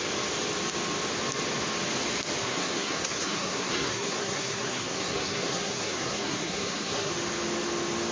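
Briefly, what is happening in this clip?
Steady industrial din of a blast furnace cast house: continuous machinery and air noise with faint humming tones that come and go.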